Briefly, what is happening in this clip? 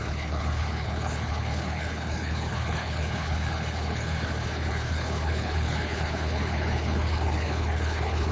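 Tractor engine running steadily under the loud rushing air of a tractor-mounted blower sprayer's fan as it sprays.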